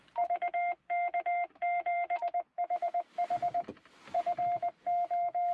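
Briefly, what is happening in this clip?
Hidden fox-hunt transmitter sending its Morse code identification, heard through a handheld radio's speaker.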